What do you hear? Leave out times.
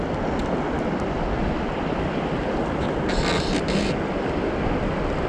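Steady rushing noise of flowing creek water, with wind on the microphone.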